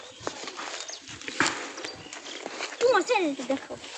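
A distant animal call about three seconds in: a short cry falling in pitch, over faint outdoor rustling.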